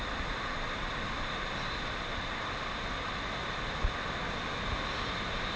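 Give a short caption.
Steady rushing wash of ocean surf breaking on a sandy beach.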